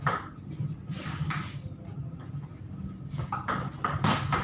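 Table tennis ball clicking off the paddles and bouncing on the table: a few scattered taps, a lull, then a quick rally of hits starting about three and a half seconds in, the loudest a little after four seconds.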